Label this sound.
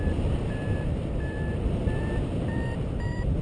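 variometer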